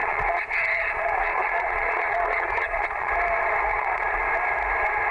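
A Yaesu transceiver's speaker giving out a weak, distorted voice from a distant station, buried in a steady rush of band noise and squeezed into a narrow, telephone-like band; it comes in about a third of half a second in.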